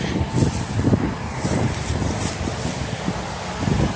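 Wind buffeting the phone's microphone: an uneven, gusty low rumble.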